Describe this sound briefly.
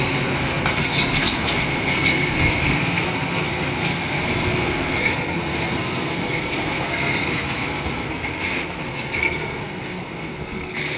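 Interior running sound of a Scania L94UB bus on the move: a steady drone with a faint high whirring whine held through it, the strange whirring noise the bus makes.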